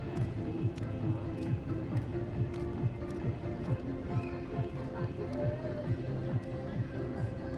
Many middle-aged women are dancing and dance aerobics
Sony Hi-MD MZ-RH1 +Sony ECM-MS907